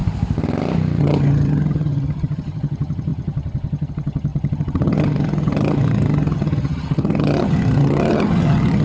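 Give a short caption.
Suzuki Smash 115 single-cylinder four-stroke engine running through a Spyker aftermarket exhaust. It idles steadily.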